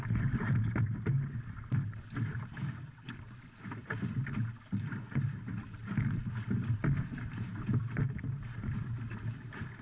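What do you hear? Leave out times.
Water sloshing and splashing in and around a swamped wooden dory, heard through a camera fixed to the boat, with many irregular knocks and splashes as a person climbs aboard.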